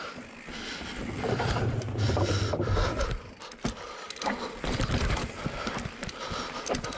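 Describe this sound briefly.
Enduro mountain bike riding fast down a dirt forest trail: tyres scrabbling over dirt, roots and rocks, with the chain and frame rattling and irregular thumps as the bike hits bumps.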